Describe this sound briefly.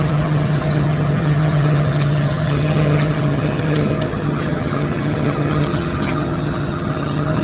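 Outboard motor of a small fishing skiff running at speed across the harbour: a steady, even-pitched drone over a light haze of wind and water.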